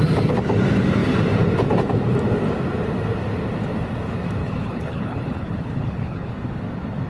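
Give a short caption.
NJ Transit bilevel passenger coaches rolling past at close range: a steady rumble with the wheels clicking over rail joints, and a few brief high-pitched squeaks.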